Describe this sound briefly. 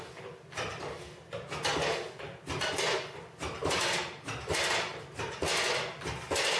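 Hand flange-bending tool being worked stroke by stroke along the flange of an aluminium wing rib, bending it up to 90 degrees.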